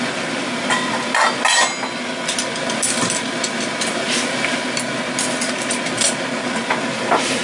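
Water boiling in a metal pot on a gas burner while pufferfish pieces are blanched, with a steady bubbling hiss. Several sharp metal clanks against the pot come through it, the loudest two close together about one to one and a half seconds in. The boiling sound cuts off suddenly near the end.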